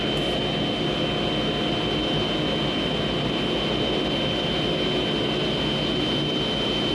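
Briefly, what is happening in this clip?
Kongsberg MultiCUT flatbed cutter running while it trims printed drum-wrap laminate: a steady, loud rushing of air, as from its vacuum hold-down blower, with a high whine that comes and goes. One sharp tick sounds late on.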